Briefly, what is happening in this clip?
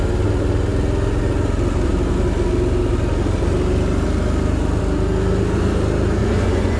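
ATV engine running under way, heard from the rider's seat. It holds a steady note.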